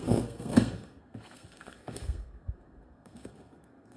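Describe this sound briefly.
Cardboard shipping box being unsealed by hand: packing tape cut and torn off, and the cardboard flaps pulled open. Irregular tearing and scraping, with a few sharp knocks as the box is handled.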